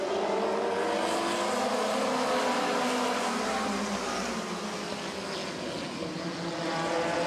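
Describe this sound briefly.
Engines of a pack of winged midget race cars running at speed, several engine notes rising and falling as the cars pass.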